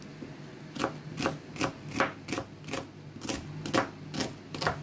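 Chef's knife slicing an onion into half-rings on a plastic cutting board, each stroke ending in a sharp knock of the blade on the board, in a steady rhythm of about two cuts a second.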